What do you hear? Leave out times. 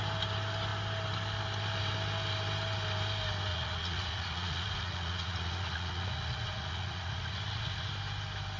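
John Deere tractor's diesel engine running under load as it pulls a disc plough.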